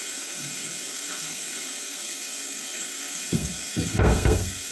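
Kitchen tap running into the sink with a steady hiss. Near the end there is a knock followed by two louder clunks as things are handled in the sink.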